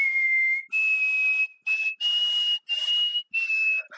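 A loud, breathy whistle sounding six short separate notes, each under a second, stepping up in pitch and falling back a little on the last.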